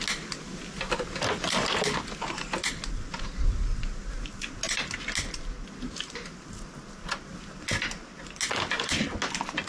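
Marron (freshwater crayfish) shells being cracked and pulled apart by hand to peel out the tail meat: a run of irregular sharp clicks and crackles, some in quick clusters.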